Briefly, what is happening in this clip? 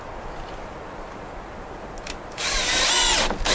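Cordless drill-driver driving a screw into a wooden rail to mount a small water pump.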